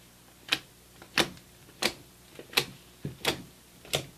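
Fluffy slime being pressed and poked with the fingertips for a click test, giving sharp clicking pops about every two-thirds of a second, with a few fainter clicks between them.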